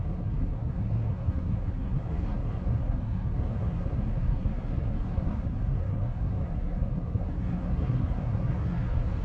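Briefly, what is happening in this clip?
Car driving slowly along a snow-covered road: steady low rumble of tyres and engine, heard from inside the car.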